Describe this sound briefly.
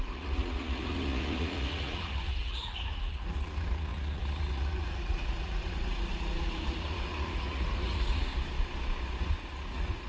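Racing go-kart engine heard from an onboard camera.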